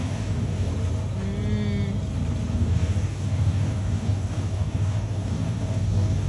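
Steady low drone of the catamaran's engine running, with a thin steady tone above it. About a second in, a person gives one short hummed "mmm".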